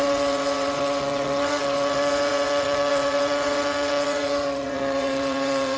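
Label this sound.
motorcycle engine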